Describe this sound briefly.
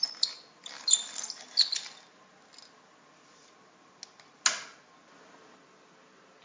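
Geared hand drill boring a small hole into a walnut razor scale.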